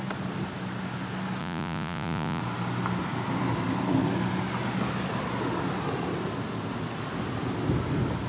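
Thunder rumbling over a steady hiss of rain. The rumble swells about one and a half seconds in, peaks in the middle with a second surge near the end, then fades. A steady low hum runs underneath.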